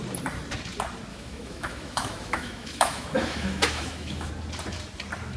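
A table tennis ball in a rally, clicking sharply off the bats and the table, with a crisp tick roughly every half second.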